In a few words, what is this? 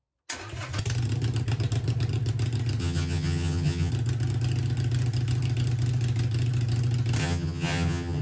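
motorcycle engine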